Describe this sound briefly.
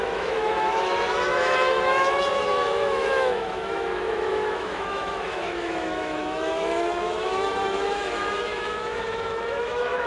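Several mini sprint race cars running laps on a dirt oval, their overlapping engine notes rising and falling in pitch through the straights and turns.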